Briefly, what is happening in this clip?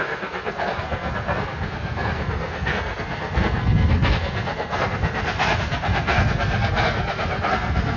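LNER A3 Pacific No. 4472 Flying Scotsman hauling a passenger train, its steam exhaust beating in a quick, even rhythm that grows louder as the locomotive draws near.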